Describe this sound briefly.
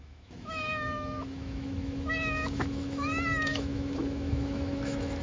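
A tuxedo stray cat meows over and over, begging for food.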